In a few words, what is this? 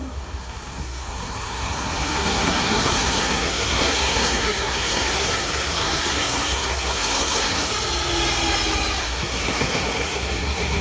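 train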